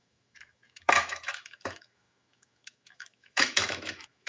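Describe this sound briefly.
Small clicks and clatter of a TrackMaster toy train coach being taken apart with a small screwdriver: plastic and metal parts and tiny screws knocking and being set down on a table, with several louder clatters.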